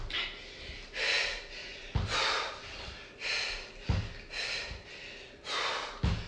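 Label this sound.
breathing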